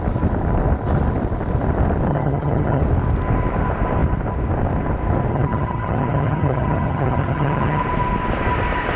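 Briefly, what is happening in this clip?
Boeing 787's Rolls-Royce Trent 1000 turbofans on final approach, a whine that slowly falls in pitch as the airliner draws nearer, over a steady low rumble of wind on the microphone.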